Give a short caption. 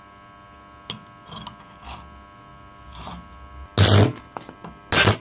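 A small power tool rasping on metal, heard in many short stretches that start and stop abruptly.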